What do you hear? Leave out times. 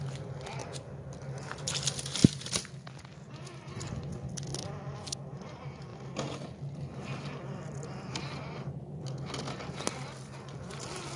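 Electric motor and drivetrain of an Axial SCX10 II Deadbolt RC rock crawler humming steadily as its tires crawl over rocks, with scattered clicks and knocks of rock under the wheels.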